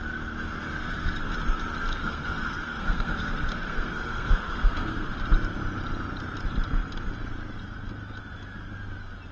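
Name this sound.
vehicle engine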